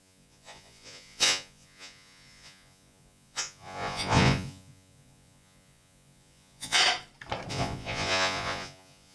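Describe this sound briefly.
Scattered handling clicks and knocks.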